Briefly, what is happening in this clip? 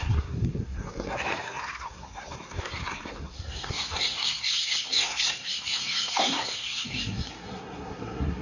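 Rippling river water around a paddled kayak.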